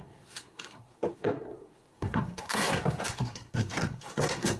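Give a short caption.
A built-in wooden shelf being knocked apart.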